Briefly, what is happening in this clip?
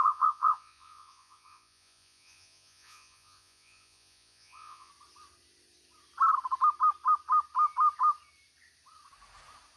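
Zebra doves calling.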